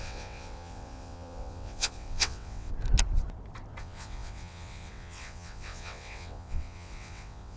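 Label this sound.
goose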